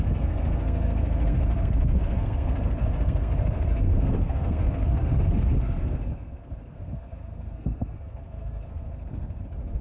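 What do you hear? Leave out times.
Narrowboat bow thruster running, a loud steady rumble pushing the bow round against the wind.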